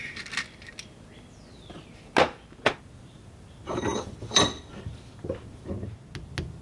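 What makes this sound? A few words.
tool handling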